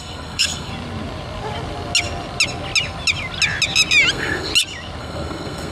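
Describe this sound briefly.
Red-wattled lapwing calling.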